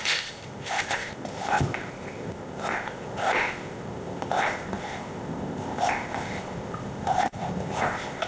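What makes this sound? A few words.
knife chopping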